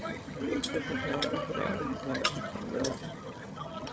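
Indistinct chatter of spectators at a rugby ground, with several short, sharp clicks scattered through it.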